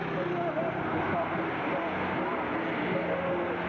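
Highway traffic: a vehicle engine running steadily under road noise, with indistinct voices.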